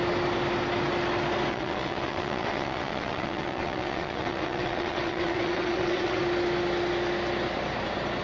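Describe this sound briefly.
An engine idling steadily.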